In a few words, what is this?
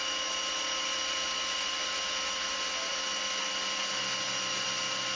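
milling machine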